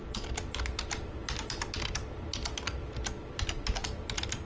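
Computer keyboard keys tapped in quick, irregular succession while a password is typed.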